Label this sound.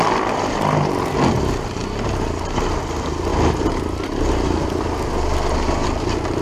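snowblower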